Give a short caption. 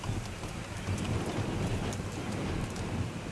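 Boeing 787-10 jet airliner's engines.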